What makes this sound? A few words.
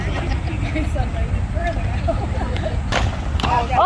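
baseball bat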